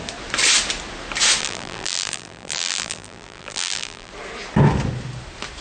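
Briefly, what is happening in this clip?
Hand sanding of a steel hammer head clamped in a vise, with a strip of sandpaper rubbed back and forth over the metal. A few separate strokes and a single knock come first.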